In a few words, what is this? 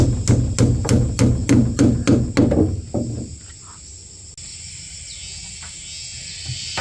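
hammer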